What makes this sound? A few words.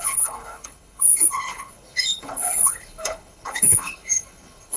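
swing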